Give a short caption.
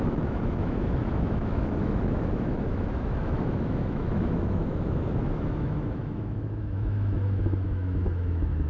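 Kawasaki ZX-10R motorcycle being ridden.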